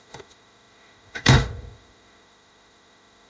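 A single sharp knock of something hard bumped or set down on a desk, about a second in, fading within half a second. A faint low hum runs underneath.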